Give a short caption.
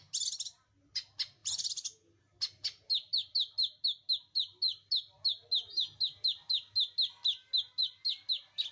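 Caged kinoi leafbird singing hard: long rapid trills of even, evenly spaced notes, broken by loud sharp notes and a few short slurred whistles.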